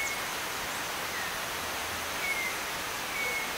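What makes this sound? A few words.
bird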